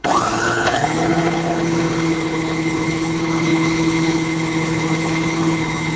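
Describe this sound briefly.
A few clicks.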